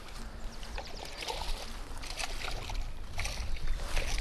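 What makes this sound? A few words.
fish splashing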